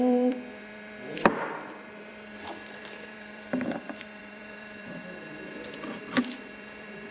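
Steel parts being handled and test-fitted in a chuck's soft jaws: four separate sharp metal clicks and knocks, over a steady hum.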